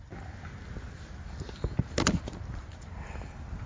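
Wind rumbling on the microphone outdoors, with a few small clicks and one short, sharp knock a little past two seconds in.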